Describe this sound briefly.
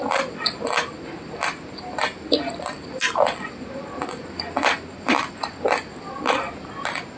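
Raw basmati rice grains being crunched between the teeth.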